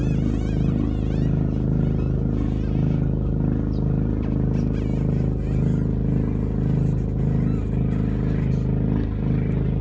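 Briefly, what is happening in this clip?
Boat's onboard generator running, a constant hum made of several steady low tones.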